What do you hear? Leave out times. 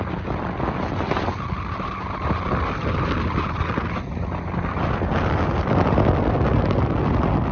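Strong wind blowing across the microphone: a loud, continuous rumbling rush with no pauses.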